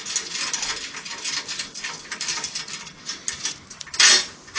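Fast, light metallic ticking as a small part is worked by hand with pliers at the rear dropout of a 1930s Western Flyer steel bicycle frame, with two louder knocks near the end.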